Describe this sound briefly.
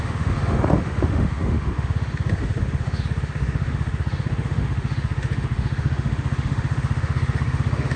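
Steady low rumble of the engine of the vehicle the recording is made from, driving along a street.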